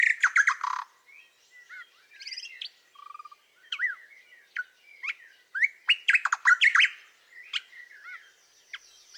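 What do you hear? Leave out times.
Birds chirping.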